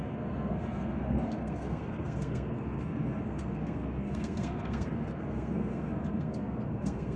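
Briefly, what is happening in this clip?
KTM ETS electric train running at speed, heard from inside the carriage: a steady low rumble and rush of running noise that holds an even level throughout.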